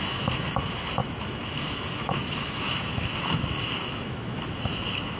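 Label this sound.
sailboat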